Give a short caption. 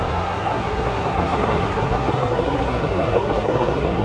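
Heavy diesel earthmoving machinery running steadily under load, a continuous low engine drone with broad mechanical noise over it.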